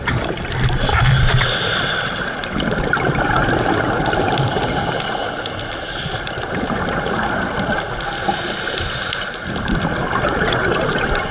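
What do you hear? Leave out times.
Muffled underwater sound of scuba diving, picked up by an action camera in its waterproof housing: the diver's regulator breathing.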